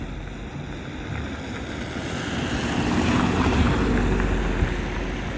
Sound effects > Vehicles
car sunny 02
A recording of a car passing by on Insinöörinkatu 41 in the Hervanta area of Tampere. It was collected on November 12th in the afternoon using iPhone 11. The weather was sunny and the ground was dry. The sound includes the car engine and the noise from the tires on the dry road.
vehicle, car